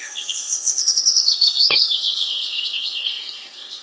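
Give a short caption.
Birdsong with repeated high chirps and descending trills.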